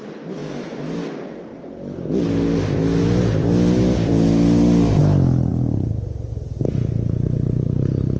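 Enduro dirt bike engine approaching and accelerating hard past, revving up and dropping back several times as it goes through the gears, then falling in pitch as it passes. About six and a half seconds in there is a sharp crack, followed by a steady, lower engine note.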